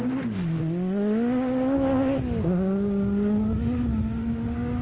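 Peugeot 205 T16 rally car's turbocharged four-cylinder engine at high revs on a gravel stage. Its note rises, dips briefly, climbs again, then drops sharply once about two and a half seconds in and holds steady.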